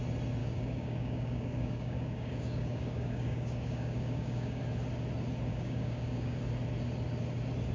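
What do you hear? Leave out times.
Miller E2 electric furnace running in cooling mode, its blower moving air: a steady low hum over an even rush of air, unchanging throughout.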